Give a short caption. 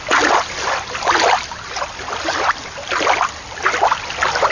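Water sloshing and splashing in a run of irregular swishes.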